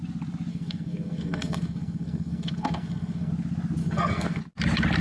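A small engine running steadily, a low drone with a single sharp click about three seconds in. Near the end the sound cuts out for a moment and comes back louder.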